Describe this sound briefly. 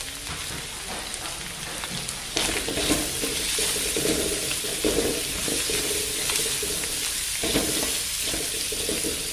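Shredded cabbage, egg and mustard-green stalks sizzling steadily in an aluminium wok.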